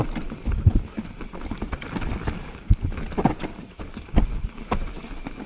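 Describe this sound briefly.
Mountain bike descending a rough forest trail: tyres on dirt and leaves over a hiss, with a dense, uneven clatter of knocks and rattles from the bike over roots and bumps.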